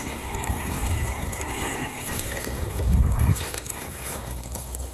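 Small electric motor and gears of a scale RC crawler truck whining as it drives, the pitch wavering with the throttle, over a low rumble of wind on the microphone.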